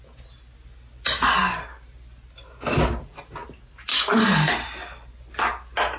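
A person's mouth and throat noises while drinking and eating, close to the microphone: a handful of short, sudden sounds. The longest and loudest, about four seconds in, has a low falling tone, like a throat-clear.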